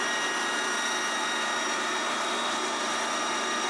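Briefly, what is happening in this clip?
Stand mixer running steadily with its whisk attachment, beating creamed butter with icing sugar: a constant electric-motor whine with no change in speed.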